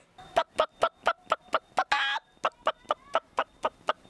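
A boy imitating a horse's hooves with his mouth: a steady run of sharp tongue clicks, about five a second, with a short voiced sound about halfway through.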